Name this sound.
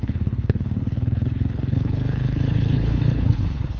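motorcycle engine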